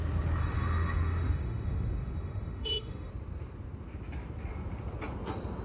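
TVS Raider 125 motorcycle riding in traffic, a steady low rumble of engine and wind on the handlebar-mounted phone's microphone as it slows down. A horn gives a last short beep at the start and one more about two and a half seconds in.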